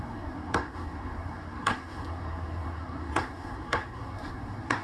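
Kitchen knife chopping avocado on a wooden cutting board: five sharp knocks of the blade on the board, at uneven intervals.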